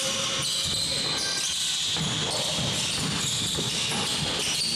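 Basketball play on an indoor court: the ball bouncing on the floor against a steady background of hall noise and voices.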